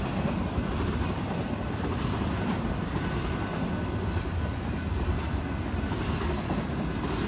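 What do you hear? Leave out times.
Double-stack intermodal container cars of a fast freight train rolling past: a steady rumble and rattle of steel wheels on rail.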